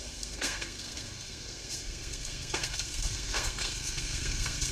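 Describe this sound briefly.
Coconut palm trunk cracking as the tree slowly tips over.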